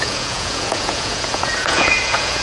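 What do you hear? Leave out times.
Woodland ambience: a steady high hiss of insects.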